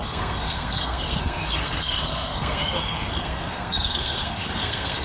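Birds singing: a steady stream of quick, high chirps and twitters over a low, steady rumble.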